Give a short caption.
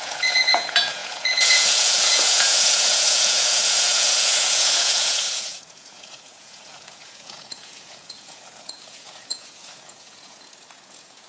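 Rice and stock bubbling hard in a cast iron Staub pot.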